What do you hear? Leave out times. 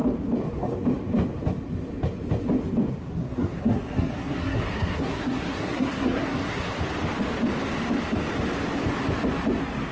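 Meitetsu 1700 series electric train passing.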